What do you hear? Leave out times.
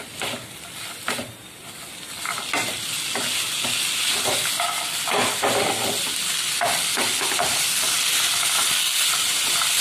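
Wooden spatula scraping and tapping against a nonstick frying pan as grated potato and green peas are stirred in butter and oil.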